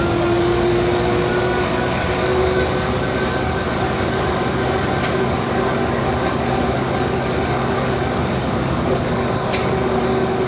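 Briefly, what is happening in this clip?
Mercedes-Benz O405GN articulated city bus under way: engine and drivetrain drone with a steady whine. The pitch rises.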